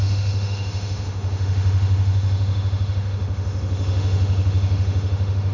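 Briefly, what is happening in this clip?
Diesel-electric freight locomotive's engine running under power as the train pulls through, a loud, steady low rumble.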